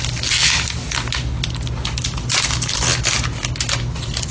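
Foil Pokémon booster pack wrapper crinkling and crackling in irregular bursts as it is handled and opened, with the sharpest crackles about two and a half and three and a third seconds in.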